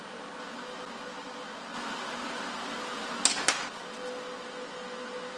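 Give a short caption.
Metalworking tool sounds over a steady machine hum.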